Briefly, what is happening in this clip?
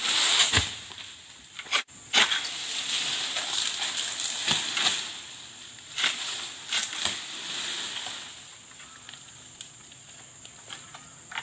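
An SBL M222A long-pole sickle cutting oil palm fronds and fruit bunches: irregular sharp cracks and scrapes.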